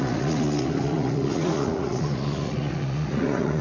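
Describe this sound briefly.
Several super late model race cars' V8 engines running as they go by on track, their pitches rising and falling as the cars pass.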